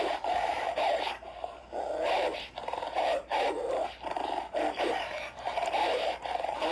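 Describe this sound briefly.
Dogs snarling and growling in a fight, a continuous run of rapid, choppy snarls.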